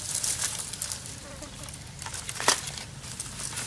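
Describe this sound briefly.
Dry bamboo sticks and fallen bamboo leaves rustling and crackling as they are handled, with scattered clicks and knocks of stick on stick.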